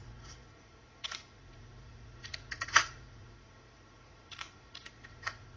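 Computer keyboard keystrokes: a few separate taps and short clusters of clicks, the loudest about two and a half seconds in.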